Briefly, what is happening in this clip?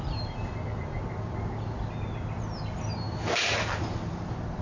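A golf iron striking a ball off a hitting mat.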